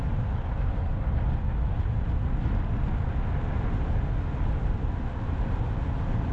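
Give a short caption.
Steady noise of a vehicle driving along a city street: a deep, continuous rumble of engine and tyres, with no distinct events.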